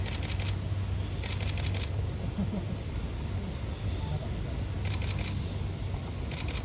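Camera shutters firing in rapid bursts of clicks, four bursts in all, with the last two near the end, over a steady low hum.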